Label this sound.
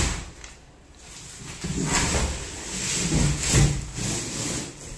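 cardboard box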